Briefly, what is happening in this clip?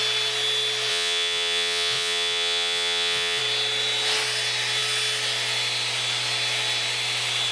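Electric orbital sander with a dust-extraction hose running steadily against a weathered teak window frame, a constant motor hum and whine over the hiss of the abrasive on the wood.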